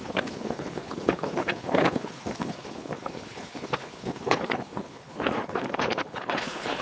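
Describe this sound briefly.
Wind buffeting an outdoor microphone in uneven gusts.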